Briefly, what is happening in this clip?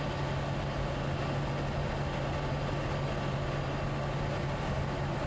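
Motorhome cruising at highway speed, heard from inside the cab: a steady low engine drone under even road and tyre noise.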